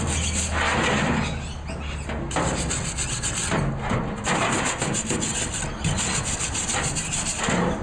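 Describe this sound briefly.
Wire brush scrubbing a wet cast iron barbecue burner: steady scraping strokes with brief pauses. It is scrubbing off rust loosened by a soak in molasses and water.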